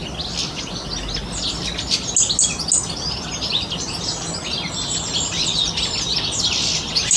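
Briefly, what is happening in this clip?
Several small songbirds singing and calling together in a dense, continuous chorus of high warbles and trills.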